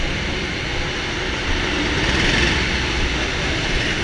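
Go-karts running on an indoor track: a steady, echoing engine drone from several karts at once, swelling as one passes about two seconds in.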